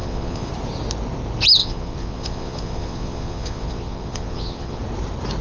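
A small songbird gives a single short, high chirp about one and a half seconds in, with a fainter call near the end, over steady low background noise and a few faint clicks.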